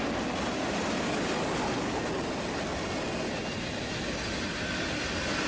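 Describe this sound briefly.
Union Pacific manifest freight train's autorack and tank cars rolling past at speed, a steady, continuous rumble of steel wheels on rail with faint steady tones running through it.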